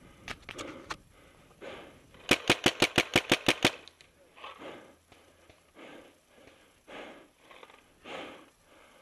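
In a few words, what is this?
paintball marker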